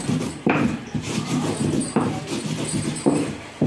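Repeated grinding strokes of a hand-held grinder rubbed on a board, crushing whole red chillies and garlic into chutney, a scrape or knock about every second.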